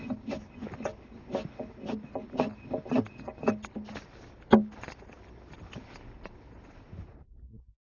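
Axe blows striking an oak log as a railroad tie is hewn, a quick run of sharp knocks about two a second, the hardest about four and a half seconds in. The blows grow lighter after that, and the sound cuts off near the end.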